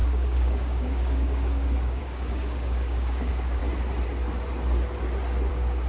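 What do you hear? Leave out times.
A small canal boat under way: a steady low rumble with an even wash of water noise.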